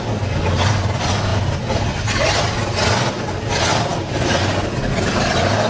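Off-road truck engine running steadily at low revs, a deep continuous engine note.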